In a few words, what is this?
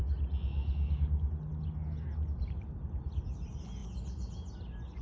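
songbird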